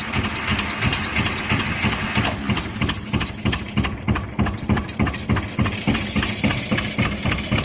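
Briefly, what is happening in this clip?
Vintage Kramer K 15 tractor engine running at idle just after being started, with a steady, even beat.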